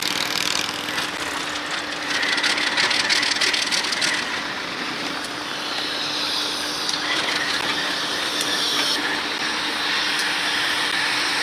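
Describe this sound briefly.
Alco RS3 diesel locomotive running as it comes round a curve and passes close by, with wheel and rail noise.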